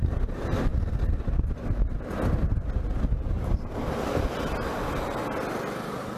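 Bajaj Avenger motorcycle riding at road speed: wind buffeting the microphone over the engine and road rumble. The low rumble eases about three and a half seconds in, leaving a steadier hiss.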